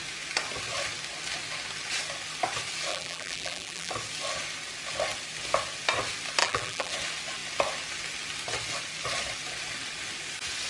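Ground meat and frozen vegetables with rice sizzling in a frying pan while a wooden spatula stirs them, with irregular scrapes and knocks against the pan over a steady frying hiss.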